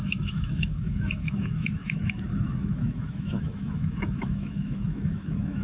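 Steady low rumble with a few faint, short high chirps and clicks over it.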